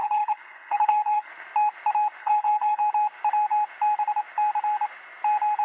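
Morse code: a single beeping tone keyed on and off in groups of short and long signals over steady static hiss, with the thin, narrow sound of a radio set.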